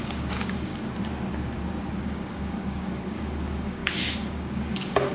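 A plastic bottle of carbonated peach drink is twisted open about four seconds in, giving a short hiss of escaping gas, followed by a couple of light clicks from the cap. A steady low hum runs underneath.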